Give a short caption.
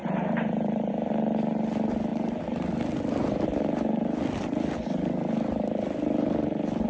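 A steady low mechanical drone with a constant hum, like engine or road noise heard from inside a moving vehicle, with faint rustling on top.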